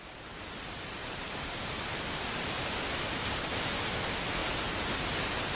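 Static hiss, like a detuned TV, that fades in from silence and grows steadily louder. It is an edited-in white-noise effect.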